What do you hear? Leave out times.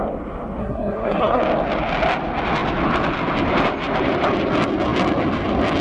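Twin Klimov RD-33 turbofans of a MiG-29 fighter passing in a display flight on afterburner.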